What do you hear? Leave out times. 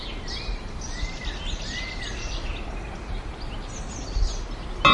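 Small birds chirping rapidly over a pasture.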